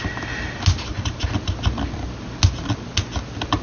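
Fingers pressing and rubbing a rub-on transfer sheet against a planner page: soft paper handling with scattered sharp clicks and taps, the loudest about a second in.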